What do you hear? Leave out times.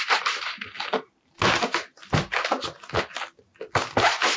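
Goalkeeper gloves being handled close to the microphone: scattered sharp taps and thunks, with stretches of scratchy rubbing and crackling.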